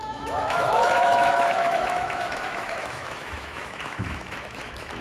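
Audience clapping and cheering, with a few long whooping voices in the first couple of seconds; the applause swells quickly and then slowly dies away.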